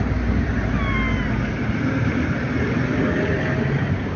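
A cat gives one short, slightly falling meow about a second in, over a steady low rumble of traffic.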